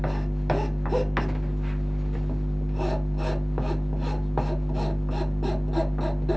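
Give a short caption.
A hand file rasping over a carved wooden dog's head in short, uneven strokes, with a few louder strokes now and then. A steady low hum runs underneath.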